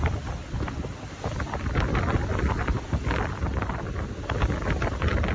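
Wind buffeting the microphone in a steady low rumble, over the rush and irregular splashing of rough sea foaming past a moving ship.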